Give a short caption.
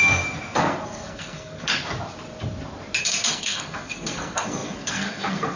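Irregular metallic knocks and clinks of hand tools and copper pipe being handled, a few with a brief high ringing note.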